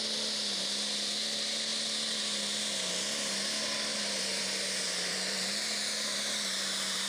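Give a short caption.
Turbocharged diesel pulling tractor of the Limited Pro Stock class working under full load against the sled. The engine holds a steady note.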